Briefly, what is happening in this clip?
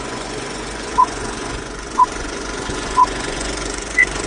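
Film projector running steadily, with a countdown leader's beeps over it.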